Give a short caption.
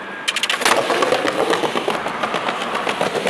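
Skateboard wheels rattling and clacking over paving-tile joints.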